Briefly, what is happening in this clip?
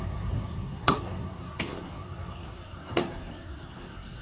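Kitchen sounds during deep-frying: about five sharp knocks, like a utensil striking a pan, over a low steady rumble.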